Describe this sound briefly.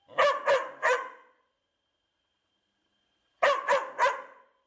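A big black dog barking.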